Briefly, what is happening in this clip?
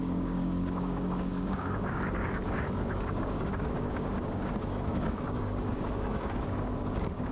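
Mercury 6 hp short-shaft outboard running steadily with the skiff planing at speed, its engine note mixed with wind buffeting the microphone and water rushing past the hull.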